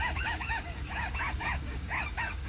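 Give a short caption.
Bird calls played as a trapping lure.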